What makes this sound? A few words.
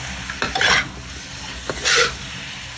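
stir-frying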